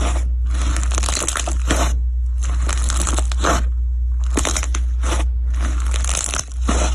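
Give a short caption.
Jelly slime with melamine-sponge chunks being squeezed and kneaded by hand. The sponge pieces crunch and crackle in irregular bursts, with short pauses between squeezes.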